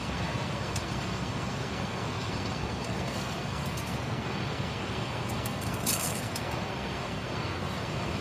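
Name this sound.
vehicle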